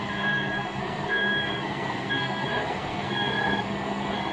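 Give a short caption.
HAMM HC 119 D padfoot soil compactor running with a steady diesel drone as it drives over the dirt road bed.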